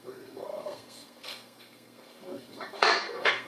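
A dog whining: a short whimper that rises and falls in pitch, then two loud, short noisy sounds about two and a half seconds in.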